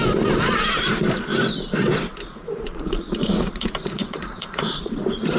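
FTX Ravine RC rock crawler clambering up a rocky gully: its electric motor and gears run in short spurts while tyres and chassis scrape and knock against stone. A cluster of sharp clicks comes past the middle.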